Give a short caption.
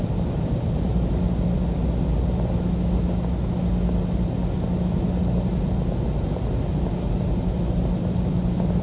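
Steady drone of a semi-truck's diesel engine and tyres heard from inside the cab while cruising on the highway, with a constant low hum and road rumble.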